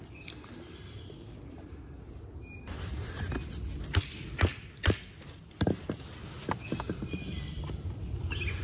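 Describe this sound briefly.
Wooden mallet striking the spine of a homemade putty-knife blade, driving it through a green sapling to carve a stake point.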